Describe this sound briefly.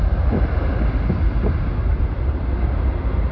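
Boeing 757 taking off.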